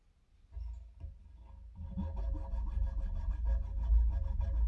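Hand file scraping back and forth over a small metal hinge bracket on a steel bench top, deburring it. Near quiet at first, a knock about half a second in, then a steady run of filing strokes from about one and a half seconds in.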